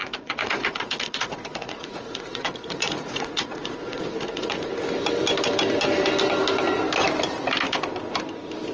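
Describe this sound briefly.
Rapid, irregular metal clicks and knocks as an Evinrude 40 HP outboard's lower unit gear case is worked up into the exhaust housing to mate the drive shaft.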